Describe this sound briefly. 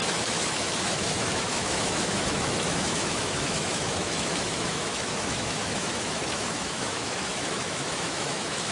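Steady, even sound of rain, used as the masking track of a subliminal audio that hides affirmations beneath it.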